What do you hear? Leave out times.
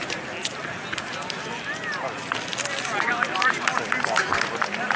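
Indistinct voices of many players talking at once in a handshake line.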